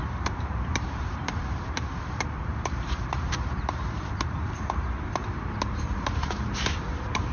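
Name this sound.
pickleball paddle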